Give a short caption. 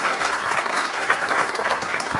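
Audience applauding.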